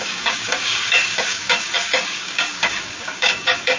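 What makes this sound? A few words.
stirring in pan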